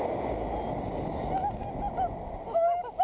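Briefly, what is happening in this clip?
Loud wind rushing over an action camera's microphone as two jumpers fall and swing on a tandem canyon swing.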